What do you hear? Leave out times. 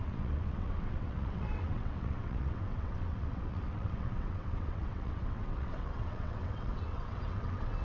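City road traffic: a steady low rumble of cars and minibuses idling and moving slowly in a queue at traffic lights.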